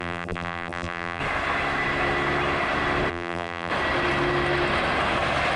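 Jet engines of a Boeing 737 MAX during the landing rollout: a steady rushing noise with a faint high whine, slowly growing louder.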